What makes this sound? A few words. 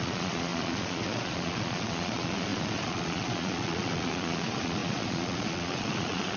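stream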